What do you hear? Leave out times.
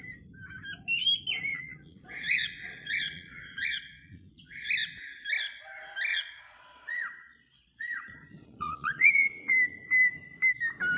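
Cockatiels calling: a busy string of short chirps and whistles, several of them rising in pitch.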